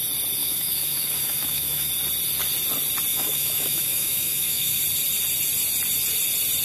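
Steady loud hiss with a low hum beneath it and a few faint ticks.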